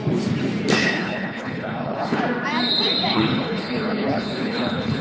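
Indistinct voices in a large, echoing indoor hall, with a single sharp thud about half a second in that rings on briefly.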